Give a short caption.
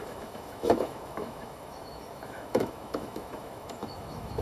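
Scattered knocks and clicks of hands handling tools and parts.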